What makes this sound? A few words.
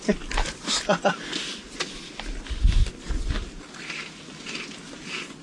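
voices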